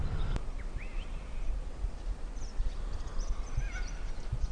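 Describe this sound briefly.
Wind rumbling on the microphone, with birds calling and chirping in scattered short notes.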